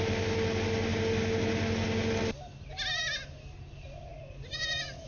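Electric fan running with a steady hum and rush of air while rice is winnowed in its draught. It cuts off suddenly with a brief knock about two and a half seconds in. A goat then bleats twice, each call short and quavering.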